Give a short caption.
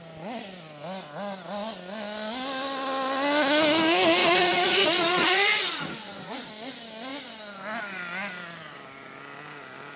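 Kyosho Mad Armour RC monster truck's small engine revving as it drives.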